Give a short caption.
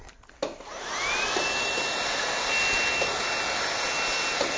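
Dreame V10 cordless stick vacuum, fitted with a narrow brush nozzle, switched on in turbo mode: a click.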